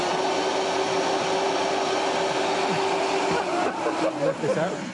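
High-speed countertop blender running steadily, blitzing blanched parsley into parsley oil, with one steady motor whine; it switches off about four seconds in.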